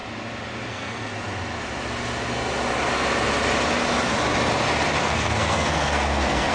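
A car's engine and tyres on asphalt, growing steadily louder as it comes slowly up the road.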